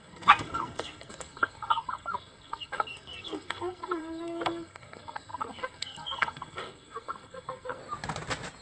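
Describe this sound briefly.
Aseel chickens clucking, with many short high calls scattered throughout. A few sharp knocks come through.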